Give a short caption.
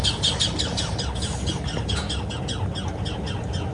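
Red squirrel chattering.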